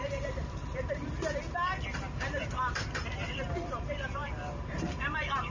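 Ambulance engine idling with a steady low rumble, with indistinct voices over it.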